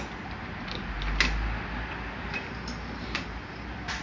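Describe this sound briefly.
Irregular metallic clicks and knocks of hand tools and brake parts being handled at a car's front wheel during a brake pad change.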